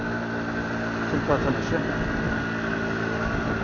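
Motorbike engine running steadily at low speed, heard from the rider's seat, with a brief voice about halfway through.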